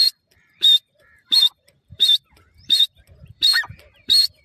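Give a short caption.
Grey francolin (teetar) calling.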